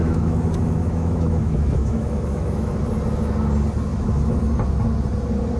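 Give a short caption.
Engine of a 2012 Mini Cooper Coupe John Cooper Works, a turbocharged 1.6-litre four-cylinder, pulling steadily in sport mode, heard from inside the cabin over road and tyre noise.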